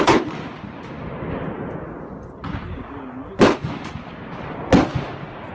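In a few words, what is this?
rifle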